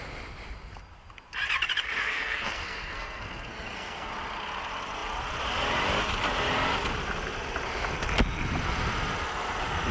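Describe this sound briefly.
A 2006 Yamaha FZ6S's 600cc four-cylinder engine, on its stock exhaust, pulls away and rides on, with wind rushing over the microphone.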